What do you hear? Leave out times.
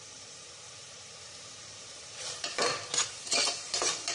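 Metal spatula scraping and knocking against the bottom of a metal pressure cooker, stirring onions and carrots frying in oil, over a steady sizzle.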